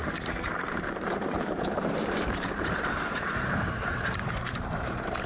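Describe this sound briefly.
Electric mountain bike ridden over rough, rocky trail: a steady rush of tyre and wind noise with many sharp knocks and rattles from the bike over stones.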